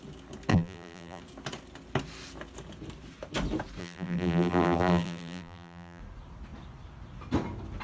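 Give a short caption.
Old cast iron sewer pipe crunching and cracking as it breaks apart while new pipe is slowly pulled through it: loud, irregular cracks.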